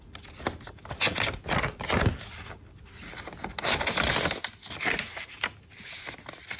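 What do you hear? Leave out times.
Sketchbook pages being turned and handled.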